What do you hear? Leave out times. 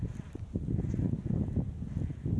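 Wind buffeting the microphone in gusts, a loud uneven low rumble.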